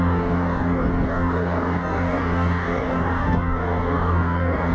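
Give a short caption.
Fiat Abarth 595's turbocharged 1.4-litre four-cylinder exhaust droning steadily at constant revs while cruising at motorway speed. It is heard close up at the rear of the car, with wind noise on the microphone.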